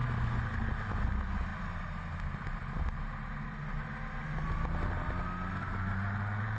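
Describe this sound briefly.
Kawasaki motorcycle engine under way on the open road.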